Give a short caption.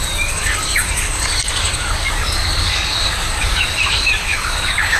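Small birds calling.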